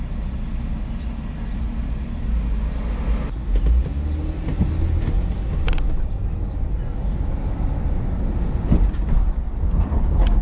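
Car driving on city streets, heard from inside the cabin: a steady low rumble of engine and tyres, with two sharp clicks, one about halfway through and one near the end.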